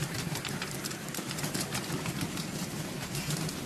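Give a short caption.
Miniature ride-on railway train running along the track: a steady low rumble from the wheels and cars with frequent sharp clicks as the wheels pass over the rail joints.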